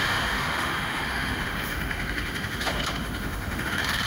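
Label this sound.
utility vehicle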